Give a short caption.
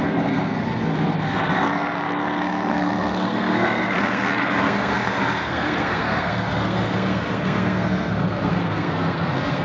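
Pack of dirt-track race trucks running laps, engines revving and easing through the turns.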